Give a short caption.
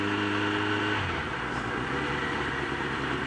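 Motorcycle engine running under way, picked up by a microphone inside the rider's helmet.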